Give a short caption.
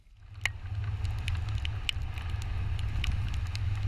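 Wind and road noise on a camera mounted on the outside of a moving car on a wet road: a steady low rumble.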